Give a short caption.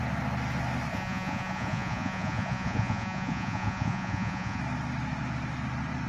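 Shantui crawler bulldozer's diesel engine running steadily as the dozer pushes through mud, growing slowly quieter as it moves away.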